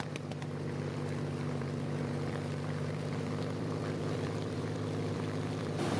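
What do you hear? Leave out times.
Rolls-Royce Merlin V12 aero engine running steadily on a ground test stand, a deep, even note with a fluttering pulse underneath.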